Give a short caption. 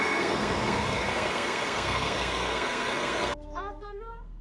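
Small electric air pump running with a steady whir at the rim of an inflatable pool.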